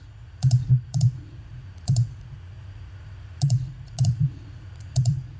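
Computer mouse button clicks, about eight short sharp ones at uneven intervals, some in quick pairs, as fill colours are picked from a menu, over a steady low hum.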